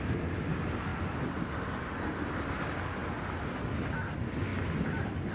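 Freight cars rolling slowly past on steel rails: a steady rumble of wheels on track, with a few short high squeals in the second half.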